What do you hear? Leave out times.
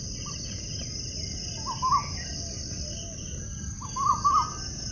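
Birds calling outdoors.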